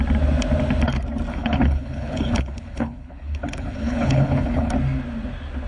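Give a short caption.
Off-road Jeep engine revving up and down under load as it climbs a muddy, snowy trail.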